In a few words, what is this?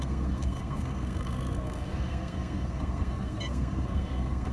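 boat motor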